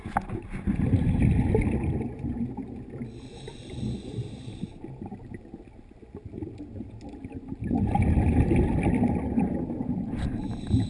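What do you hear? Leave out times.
Scuba diver breathing through a regulator underwater: a low bubbling rumble on each exhale.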